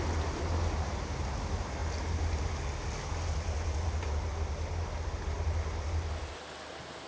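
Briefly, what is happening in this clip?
Steady low rumble of a Sea Ray 330 Sundancer's MerCruiser engines under way, with water and wind rushing past the boat.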